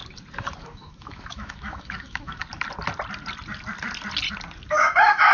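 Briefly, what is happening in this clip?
Water is poured from a bowl into a plastic basin as raw pork is rinsed by hand, with scattered knocks and splashes of handling.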